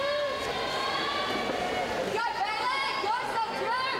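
Voices of people talking and calling out in a swimming pool hall, with louder, higher-pitched calls in the second half.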